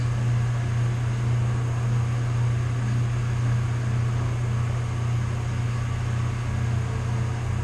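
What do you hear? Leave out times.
Steady low mechanical hum of several household machines running together: clothes dryer, washing machine, 3D printer and sump pump. Faint higher tones come and go over it.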